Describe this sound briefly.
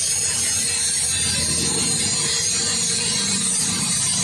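Light metal clicking and rattling of a steel rod and fingers working cloth into a tractor bearing bore, over a steady high hiss. The cloth packed in behind the bearing pushes it out a little at a time.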